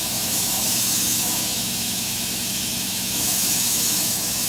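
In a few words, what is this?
water tap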